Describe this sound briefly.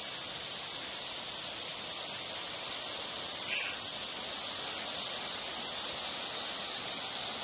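Water pouring down a man-made rock waterfall: a steady rushing hiss.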